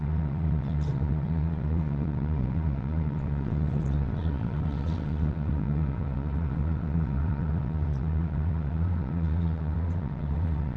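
Urban waterfront ambience dominated by a steady low mechanical hum, with a faint steady higher tone and a few faint, brief high chirps and ticks.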